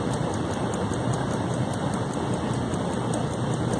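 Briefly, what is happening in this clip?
Circa-1865 key-wind gold pocket watch ticking faintly, its escapement beating in a fast, even rhythm over a steady hiss.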